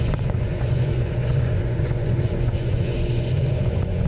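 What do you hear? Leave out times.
Sea-Doo GTX 260 iS Limited personal watercraft under way, its supercharged Rotax three-cylinder four-stroke engine running loud and steady. It is heard through a GoPro suction-cupped to the craft.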